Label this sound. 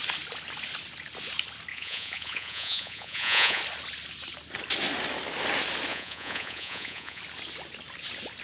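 fish splashing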